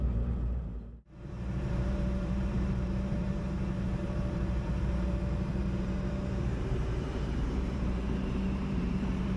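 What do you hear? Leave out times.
Steady in-flight cabin noise of a Fokker 100 airliner: its rear-mounted Rolls-Royce Tay turbofans and the airflow make a loud, even drone with a steady low hum.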